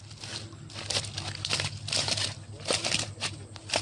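A mesh keep net holding live rohu fish being handled on a mud bank: crackling, rustling net and a string of sharp wet slaps, the loudest about three and four seconds in.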